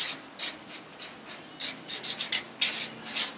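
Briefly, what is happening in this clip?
Felt-tip marker writing on flip-chart paper: short, sharp strokes in quick irregular clusters with brief pauses between letters.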